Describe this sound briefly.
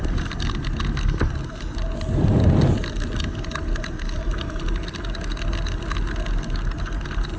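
Riding noise from a moving motorcycle: wind rushing over the microphone with engine and road rumble underneath.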